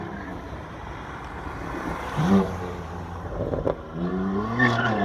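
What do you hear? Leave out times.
A high-performance car engine revving hard under acceleration.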